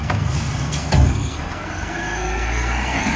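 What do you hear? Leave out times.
Mack McNeilus front-loader garbage truck with a Curotto Can arm: engine idling while the arm lifts and tips a cart, with a long run of sharp bangs from the cart knocking against the can.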